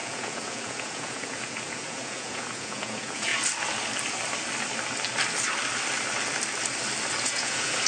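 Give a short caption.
Plantain slices frying in hot oil.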